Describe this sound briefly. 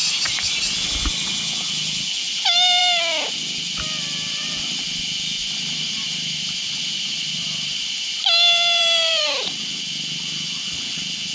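Cat meowing over and over.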